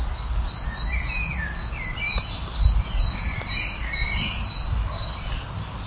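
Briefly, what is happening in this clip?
Mixed songbird chorus in park trees: many different birds chirping and singing short phrases.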